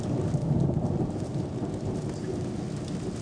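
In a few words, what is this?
thunderstorm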